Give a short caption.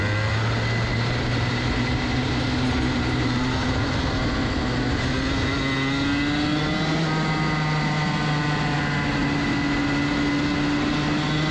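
2008 Rotax 125 cc single-cylinder two-stroke kart engine running hard on track, its pitch climbing and dropping again and again as the kart accelerates and slows.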